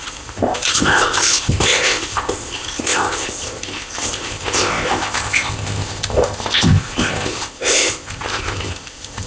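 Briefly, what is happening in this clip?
Close-miked chewing and mouth sounds of someone eating chicken pizza topped with French fries.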